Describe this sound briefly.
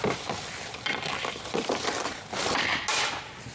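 Repeated hockey shots with a Total One NXG composite stick on outdoor ice: the blade scraping and slapping the ice, pucks cracking off the stick and clattering against the net and frame, in bursts with short quieter gaps between shots.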